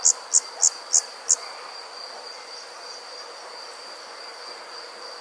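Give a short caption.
Summer night insects.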